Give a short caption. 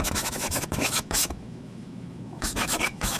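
Chalk writing on a blackboard: quick taps and scratches in three bouts with short pauses between.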